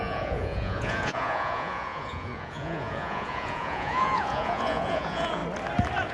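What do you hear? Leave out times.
Basketball game on a gym's hardwood floor: sneakers squeaking in short chirps and a basketball bouncing, with voices from the crowd and players.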